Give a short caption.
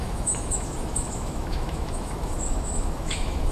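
Outdoor ambience.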